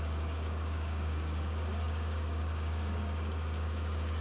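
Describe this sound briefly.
International Harvester 826 tractor engine running steadily with a deep, even drone while it pulls a cultivator through corn rows.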